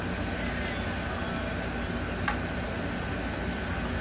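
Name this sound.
fuel injectors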